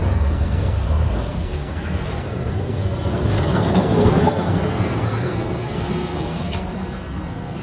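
Open-sided Santa Teresa tram (bondinho) running on its street rails, a steady rumble and rattle heard from aboard.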